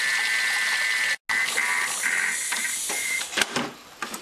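Thermomix food processor motor running with a steady high whine as it beats eggs, oil and brandy together. The whine stops about three and a half seconds in, and a few clicks and knocks follow as the lid is handled.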